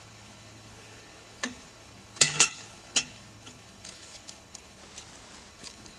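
Four sharp metal clanks, the two loudest close together in the middle, from the cant hook and the pine log knocking against the sawmill's steel log bed as the log is levered over.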